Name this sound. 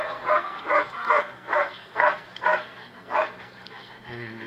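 dog licking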